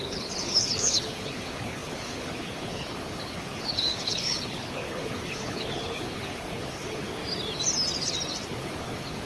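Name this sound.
bird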